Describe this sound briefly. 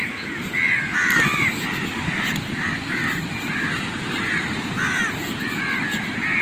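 Many birds calling over and over, short overlapping calls, above a steady low rumble.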